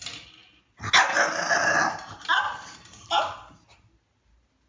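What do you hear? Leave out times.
French bulldog barking and yipping in repeated short outbursts.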